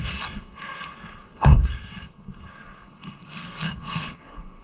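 A single sharp knock about one and a half seconds in, with faint rustling and handling sounds around it.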